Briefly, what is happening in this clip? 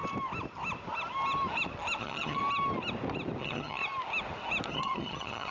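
A flock of birds calling over and over, many short honking calls overlapping.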